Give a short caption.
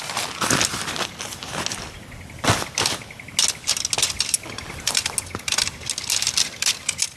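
Camping gear being handled during camp setup: rustling and crinkling with many sharp clicks and clinks.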